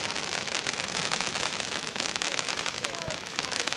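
Firework crackle: a dense, rapid run of small pops from crackling stars burning out as they fall after a shell burst.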